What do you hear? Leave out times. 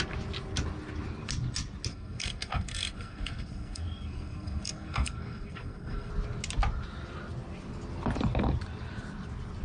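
Ratchet wrench with a 13 mm socket and loose metal parts clicking and knocking at irregular intervals as the thermostat cover bolts on an outboard's cylinder head are undone.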